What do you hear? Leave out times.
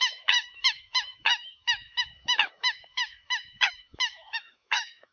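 Eurasian coots giving their flock call.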